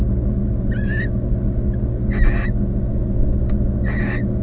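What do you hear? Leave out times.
A mated pair of barn owls giving four short, rasping calls, the last after a longer pause, over a steady low hum.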